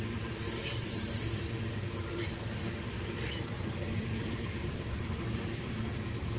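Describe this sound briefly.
Diesel locomotives of a train running with a steady engine drone.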